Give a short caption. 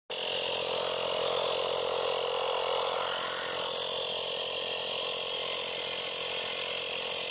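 Small portable air compressor running steadily with a loud buzz, most likely re-inflating the freshly plugged tyre.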